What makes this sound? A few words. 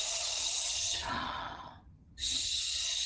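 breathing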